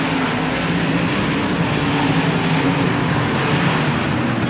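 Dirt-track race car engines running at speed around the oval, a loud, steady engine drone.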